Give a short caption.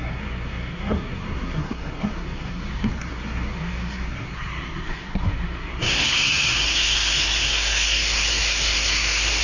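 A pressure washer runs with a steady low hum and a few knocks.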